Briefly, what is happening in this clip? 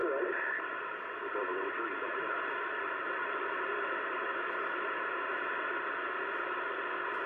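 Uniden CB radio's speaker playing garbled, unintelligible voices from other stations, with several steady whistling tones and static over them, as heard from long-distance stations on the CB band.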